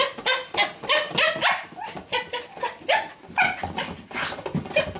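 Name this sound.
dog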